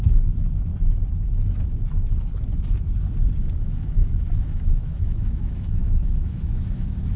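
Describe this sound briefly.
Steady low rumble of road and wind noise inside a moving vehicle.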